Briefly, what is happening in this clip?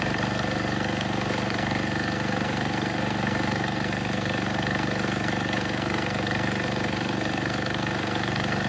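Yanmar L40A single-cylinder diesel engine driving a generator, running steadily on ordinary diesel under a heater load of about 1.3 kW.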